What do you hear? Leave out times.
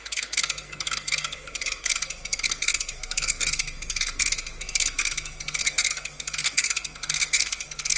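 CO2 laser engraver etching a glass bottle turning on a rotary attachment.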